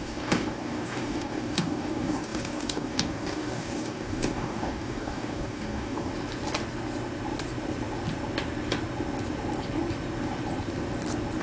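Transparent adhesive film dressing (Tegaderm) being peeled slowly off an IV site on a practice pad by gloved fingers: scattered small crackles and clicks over a steady low hum.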